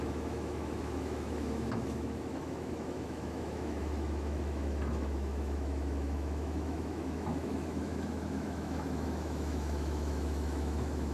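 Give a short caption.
Caterpillar E200B hydraulic excavator's diesel engine running with a steady low drone that swells slightly as the boom and arm work. A few sharp metal clanks.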